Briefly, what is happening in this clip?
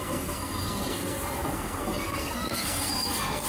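Stir-frying noodles in a wok: a metal ladle scrapes and clatters against the wok in repeated bouts as the noodles are tossed, over the steady hiss of a high-flame gas burner.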